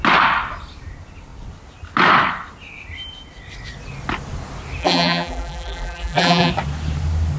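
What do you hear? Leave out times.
A knife slicing through raw lamb fat tail on a wooden cutting board.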